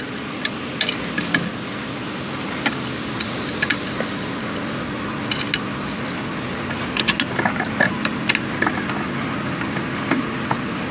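Scattered light clicks and taps of hand tools and parts being handled while ignition coil packs are fitted to the engine, irregular and clustered most thickly about two thirds of the way through, over a faint steady background.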